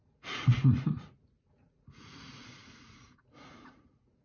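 A man makes a short voiced sound in two quick pulses, then breathes out at length near the microphone, with a shorter breath after it.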